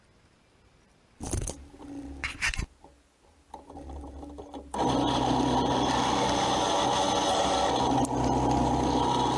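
Drill press running, its Forstner bit boring into a pine block: a steady motor hum with the noise of the bit cutting, starting about five seconds in after a few short knocks.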